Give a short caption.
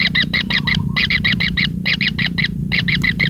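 Kingfisher nestlings calling continuously in their burrow nest: a loud, high-pitched buzzing chorus of begging calls.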